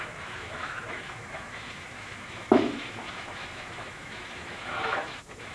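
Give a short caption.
Tissue paper and gift wrap rustling in short, scattered bursts as a small gift box is unwrapped by hand, over a steady low hum and faint background voices.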